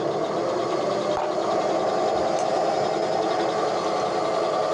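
Hobby 818 mini lathe running at a steady speed, belt-driven by a 24 V DC scooter motor: a steady whir with a faint tone, mostly from the spindle shaft turning inside the headstock, since the motor itself runs quiet. A single sharp click about a second in.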